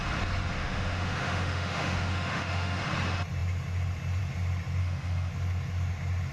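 Heavy military trucks' engines running, a low rumble that pulses about two to three times a second, under a steady hiss.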